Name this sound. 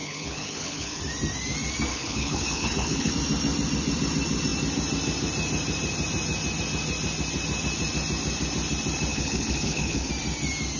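washing machine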